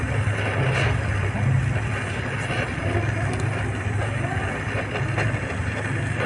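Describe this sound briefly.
Gas welding torch flame burning against car sheet metal, a steady hiss over a low rumble.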